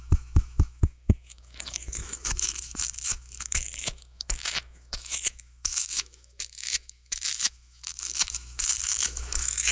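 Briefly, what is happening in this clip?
Close-up scratching and tearing handling sounds at a binaural (3D) microphone.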